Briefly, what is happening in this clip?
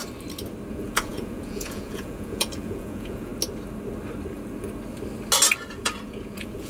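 Kitchen clatter of a pot, a plate and cutlery: scattered clicks and clinks as pierogies are served and eaten.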